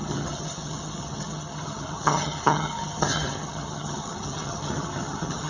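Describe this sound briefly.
Chef's knife knocking on a thick end-grain wooden chopping board as a red chilli is sliced thin, a few irregular knocks. Behind it a steady sizzle of salmon frying in a pan.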